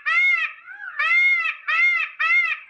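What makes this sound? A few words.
peafowl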